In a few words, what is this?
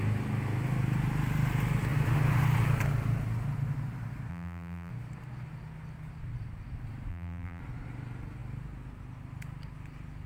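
vehicle engine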